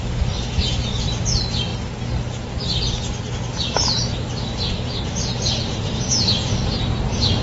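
Small birds chirping: short, high, falling chirps repeating irregularly, several in each second, over a steady low hum.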